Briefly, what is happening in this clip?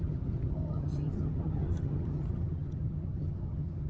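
Cabin noise of an Airbus A320 airliner landing: a steady low rumble of engines and airflow.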